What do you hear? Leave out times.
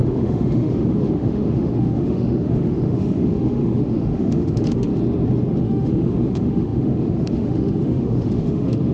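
Jet airliner cabin noise at a window seat: a steady, loud rush of engines and airflow, deep and even, with a faint low hum underneath.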